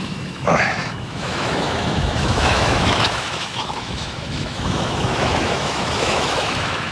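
Small waves washing in and out at the water's edge, swelling every two to three seconds, with wind buffeting the microphone. There is a brief sharp louder burst about half a second in.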